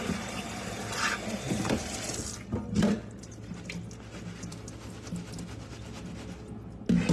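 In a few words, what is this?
kitchen faucet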